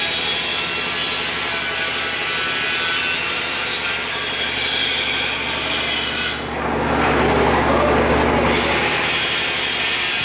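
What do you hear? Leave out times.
Handheld electric tile cutter running and cutting through ceramic tile with a steady, high-pitched whine.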